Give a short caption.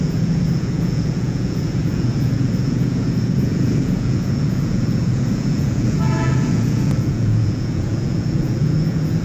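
Cat purring close up, a steady low rumble, while it grooms a kitten.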